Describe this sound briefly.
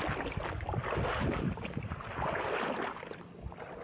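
A person wading through shallow muddy water among tall grass.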